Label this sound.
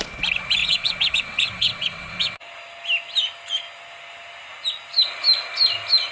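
chicks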